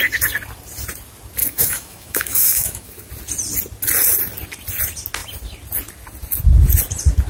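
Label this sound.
footsteps in grass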